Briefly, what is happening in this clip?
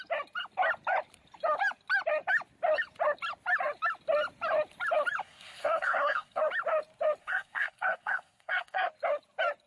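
Beagle hounds in full cry on a scent trail.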